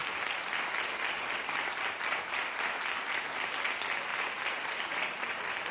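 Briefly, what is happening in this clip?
An audience applauding in a long, steady round of clapping.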